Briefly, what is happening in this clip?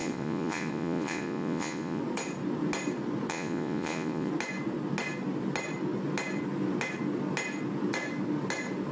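A hand hammer striking a red-hot 1095 carbon steel bar on a steel anvil, forging a knife blade.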